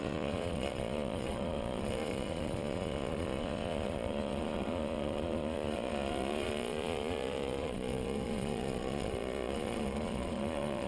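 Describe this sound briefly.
Lola race car's engine heard from onboard at racing speed, its pitch rising and falling again and again as the driver works the throttle and gears through the corners, over steady wind and road noise.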